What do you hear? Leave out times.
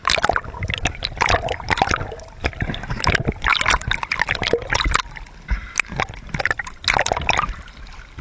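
Water splashing and gurgling around a camera carried by a snorkeler swimming at the surface, dipping in and out of the water, with irregular splashes all the way through.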